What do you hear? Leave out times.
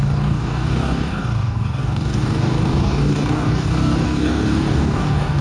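A motor vehicle's engine running close by, its pitch drifting up and down.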